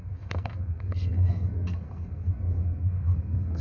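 A steady low rumble, with a few light clicks of a metal bolt and a license plate bracket being handled as the bolt is fitted.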